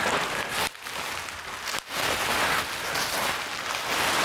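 Bubble wrap and plastic packaging crinkling and rustling as they are pulled off and handled, a dense crackle that breaks off briefly about one and two seconds in.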